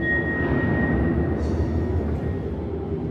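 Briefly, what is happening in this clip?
Dark-ride car running along its track with a steady rumble, held tones from the ride's show audio underneath.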